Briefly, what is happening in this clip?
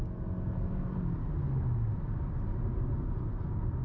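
Toyota Camry hybrid's 2.5-litre four-cylinder engine and tyres on the road while driving, a steady low rumble.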